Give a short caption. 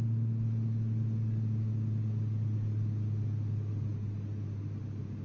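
Cabin drone of an ATR 72-600's Pratt & Whitney PW127 turboprop engine and propeller in the climb after takeoff, heard from inside the cabin: a steady low hum.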